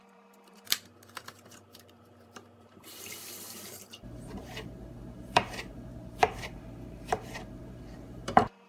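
A kitchen tap runs briefly as cherry tomatoes are washed. Then a kitchen knife slices the tomatoes on a plastic cutting board: four sharp knocks of the blade on the board, about a second apart.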